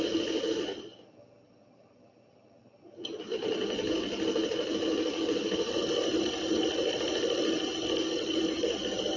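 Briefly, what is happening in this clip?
Vintage sewing machine running at a steady speed while stitching a long fabric strip set.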